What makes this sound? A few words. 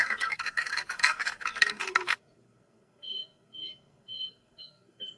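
clicks and beeps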